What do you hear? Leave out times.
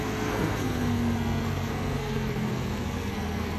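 Heavy diesel engines of earthmoving machinery running.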